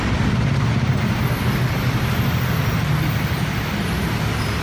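Road traffic noise: a steady low rumble of vehicle engines and tyres.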